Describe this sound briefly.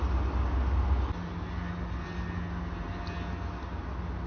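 Steady low background rumble.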